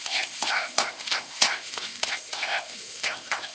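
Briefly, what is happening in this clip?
Sliced garlic and onion sautéing in oil in a steel wok.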